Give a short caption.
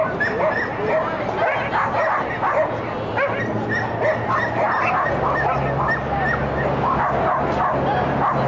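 Dogs barking over and over in short, frequent barks, with people talking in the background.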